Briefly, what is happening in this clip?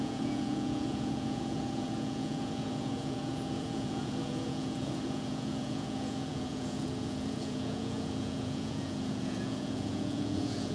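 A MEMU electric multiple unit moving at low speed, heard from inside the coach. Its motors and electrical equipment make a steady layered hum.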